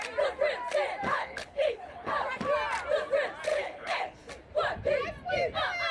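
A cheerleading squad chanting and yelling together in rhythm, with sharp hand claps and foot stomps keeping a steady beat.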